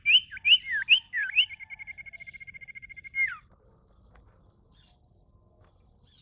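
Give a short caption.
Common ioras calling: groups of quick, down-slurred whistled notes.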